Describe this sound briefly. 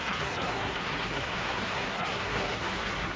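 Heavy rainstorm downpour pouring steadily, with the hiss of tyres on the soaked road.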